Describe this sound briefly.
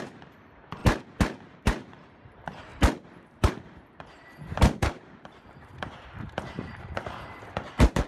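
Gunfire from a 3-gun competitor shooting through a stage: dozens of loud shots, some single and some in quick pairs, irregularly spaced with brief pauses, each with a short echo.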